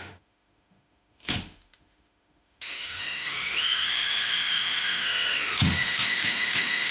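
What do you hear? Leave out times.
A LEGO train's small electric motor and gear train whine up to speed as the magnet-fitted train climbs a near-vertical track.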